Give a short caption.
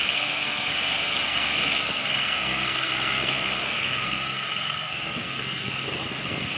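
Mahindra 265 DI tractor's three-cylinder diesel engine running steadily under load, hauling a trolley piled with sugarcane across soft, wet field soil.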